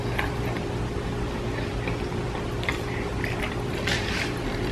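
Soft mouth clicks of someone chewing bread, over a steady low hum. About four seconds in there is a brief soft tearing rustle as the bread roll is pulled apart.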